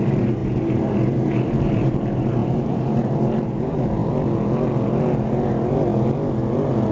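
Engines of several racing hydroplanes running flat out across the lake, a loud steady drone whose pitch wavers slowly.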